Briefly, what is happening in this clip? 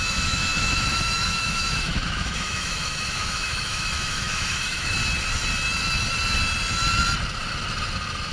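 Kuberg Ranger 14 kW electric motorbike's motor whining, its pitch rising and falling as the bike speeds up and slows, over a steady low rumble of wind on the microphone.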